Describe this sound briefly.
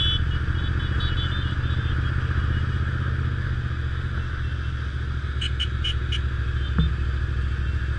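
Motorcycle engine running steadily at cruising speed, heard from on the bike itself.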